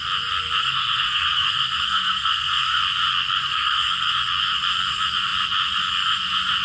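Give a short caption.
A steady, dense chorus of calling frogs, an unbroken wall of high-pitched calls with no pause.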